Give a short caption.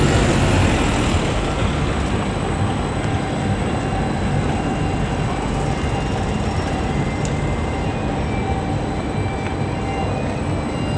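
Edinburgh tram, a CAF Urbos 3 electric tram, running past on street rails.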